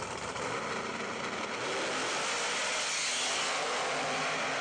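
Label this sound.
drag race cars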